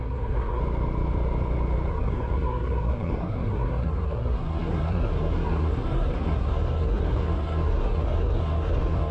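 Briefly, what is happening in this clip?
Motor scooter engine running steadily while being ridden along a road, with wind rush on the microphone.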